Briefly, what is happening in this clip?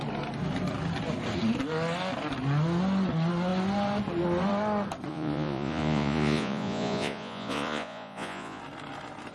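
Ford Escort RS Cosworth WRC rally cars' turbocharged four-cylinder engines revving hard through corners, the pitch climbing and dropping through several gear changes. The sound cuts abruptly from one car to the next.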